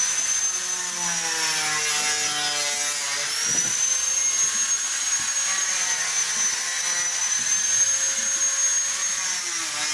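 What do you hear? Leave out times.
Electric angle grinder running continuously against fibreglass hull ribs, a high whine that sags in pitch several times as the disc is pressed into the work and rises again as it is eased off.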